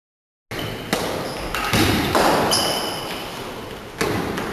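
Badminton play on an indoor hard court: sharp racket or shuttlecock hits about three times, with short high sneaker squeaks on the floor between them, all echoing in a large hall. The first moment is silent.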